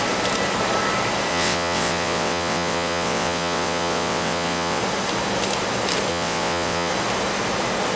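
Steady mechanical hum and rushing air noise with a constant low hum tone, broken by a few faint clicks.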